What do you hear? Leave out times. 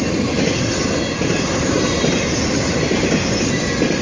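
Double-stack container well cars of a Florida East Coast Railway freight train rolling past close by: a steady rumble and clatter of steel wheels on rail.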